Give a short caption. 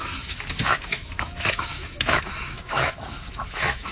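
A pug pawing and scrabbling at the glass wall of a small animal's tank.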